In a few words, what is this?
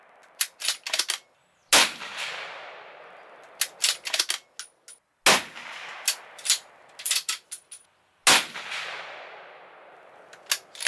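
rifle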